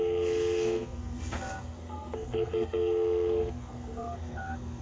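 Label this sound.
telephone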